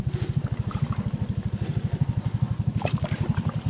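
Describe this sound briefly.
An engine idling steadily with a low, fast-pulsing thrum, with scattered splashes and swishes of water from wading through the shallows.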